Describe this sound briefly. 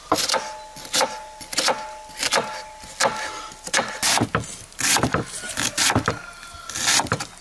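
Heavy meat cleaver chopping through a lamb carcass on a wooden cutting board.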